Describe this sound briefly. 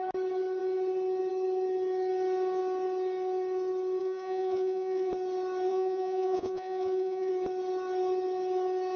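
A loud, steady drone held on one pitch with overtones above it, over an even hiss, with faint clicks now and then.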